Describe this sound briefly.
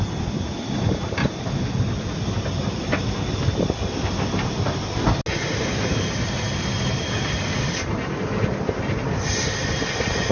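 LNER B12 4-6-0 steam locomotive running, heard from the footplate: a steady rumble with irregular rail-joint clicks.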